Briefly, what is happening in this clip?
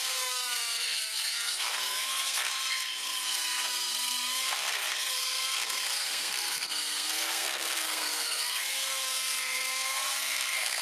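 Align T-Rex 700 radio-controlled helicopter flying aerobatics: a loud, steady whine and buzz from its drivetrain and rotor.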